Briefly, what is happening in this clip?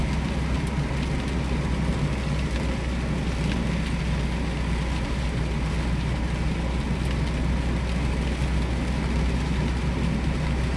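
Mazda MX-5 Miata 1.8's four-cylinder engine running steadily on the move, heard from inside the cabin, with the hiss of tyres on a rain-soaked road.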